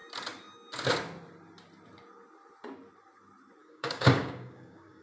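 Microwave oven being loaded: a few clicks and knocks as the door is opened and a plastic bowl is set inside, then a loud thump about four seconds in as the door is pushed shut.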